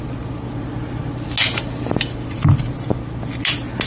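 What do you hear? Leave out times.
Handling noise from jump-starter accessories: plastic and metal clicks, knocks and rattles as the battery clamps, their cable and the air hose are picked up and moved about on a desk mat.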